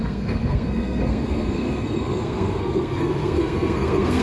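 Electric light-rail tram, a Bombardier Flexity Classic, rolling in toward the stop with a steady rumble of wheels on rails that grows louder as it nears. A brief high ringing tone sounds near the end.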